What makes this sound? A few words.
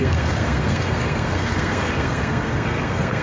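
ambient noise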